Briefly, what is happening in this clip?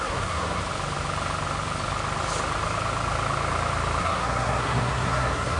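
Electric warning bell of an Italian FS 64 level crossing ringing continuously in rapid strokes, the warning that a train is approaching while the barriers are down. A steady low rumble sits underneath.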